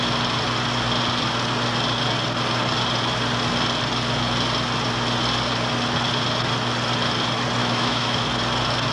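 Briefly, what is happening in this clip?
Film projector running: a steady mechanical whir over a low electrical hum.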